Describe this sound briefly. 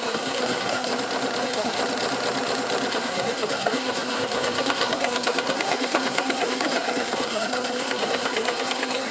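A Pfaff Quilt Ambition 630 computerised sewing machine stitching.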